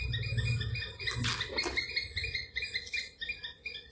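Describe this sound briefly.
A squirrel chirping: a rapid, evenly repeated string of short high-pitched calls that keeps going. A low rumble sits underneath, and there are a few sharp clicks.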